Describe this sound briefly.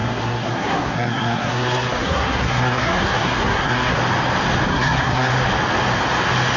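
Union Pearson Express Nippon Sharyo diesel multiple unit rolling past at low speed, its diesel engines giving a steady low drone over a constant hiss of running noise.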